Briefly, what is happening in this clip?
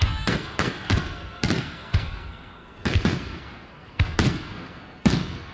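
Aerial firework shells bursting.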